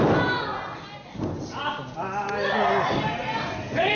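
A wrestler's body slamming onto the ring canvas with a single thud right at the start, followed a little later by shouting voices.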